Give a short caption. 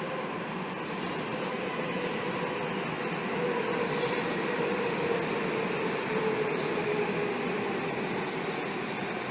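Madrid Metro Serie 5000 electric train running into and through an underground station: steady wheel and motor noise, with a motor whine that falls in pitch as it slows along the platform.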